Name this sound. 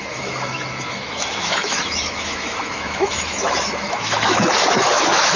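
water splash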